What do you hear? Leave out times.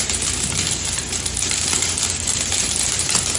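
Tinsel wand cat toy dragged and flicked across a tile floor: a string of sharp irregular taps.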